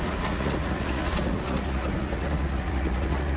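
A truck driving along: steady engine rumble and road noise with loose rattling, the low rumble growing stronger near the end.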